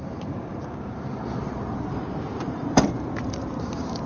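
The tailgate of a Hyundai i10 hatchback being shut, closing with a single sharp thud about three seconds in, over steady background noise.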